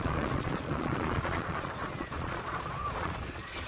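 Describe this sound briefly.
Continuous roar of Niagara's Horseshoe Falls and the churning river at its base, heard from a boat close to the falls, with wind buffeting the microphone.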